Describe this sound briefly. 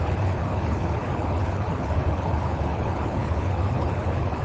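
Steady in-flight cabin noise in the boom pod of a KC-135 Stratotanker: a constant low drone of engines and airflow, with no changes.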